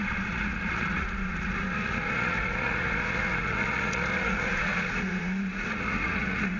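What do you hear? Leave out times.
Dirt-track modified race car's V8 engine running hard at racing speed. Its pitch rises and falls again and again as it revs up and backs off through the laps.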